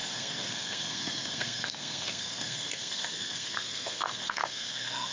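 Steady high insect drone, with a few short sharp squeaks and clicks over it. The loudest is a quick cluster of three about four seconds in.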